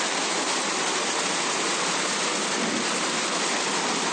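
Heavy rain pouring down: a loud, steady hiss, really noisy.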